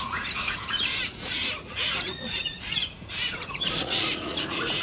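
Jungle birds calling, many quick, repeated high chirps overlapping one another.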